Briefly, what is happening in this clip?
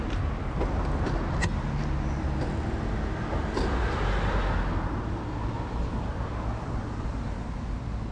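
City road traffic heard from a bicycle: a continuous low motor-vehicle engine rumble, with several vehicles swelling past close by.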